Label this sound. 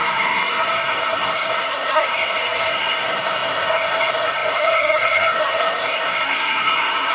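CNC mill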